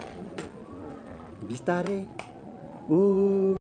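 People's voices in short calls, one held for most of a second near the end, with a few sharp clicks between them. The sound drops out abruptly at the very end.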